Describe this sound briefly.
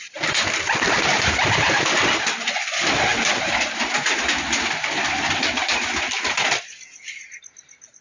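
Domestic pigeons cooing in a loft over a dense, crackly noise, broken by a few short pauses.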